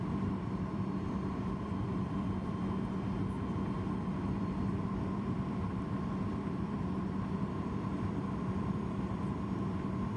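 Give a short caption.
Cabin noise inside a Boeing 737-800 descending on approach: a steady drone from its CFM56-7B turbofan engines, with a low hum and a higher steady tone.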